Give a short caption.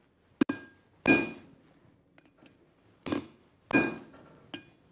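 Hammer blows on a steel hand punch driven into a hot steel bar on an anvil, punching a hole; each strike rings metallically.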